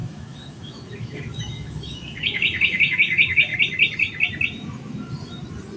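A songbird sings a rapid trill of about a dozen quick, evenly spaced notes, lasting about two seconds and starting a couple of seconds in, with fainter scattered chirps around it.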